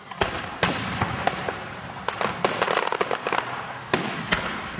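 Aerial firework shells bursting: several sharp bangs in the first second or so, a rapid flurry of crackling reports around the middle, then two more bangs near the end.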